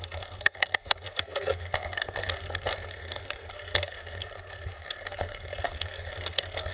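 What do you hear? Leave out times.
Mountain bike ridden over a rough grassy dirt trail, picked up by a camera on the handlebar.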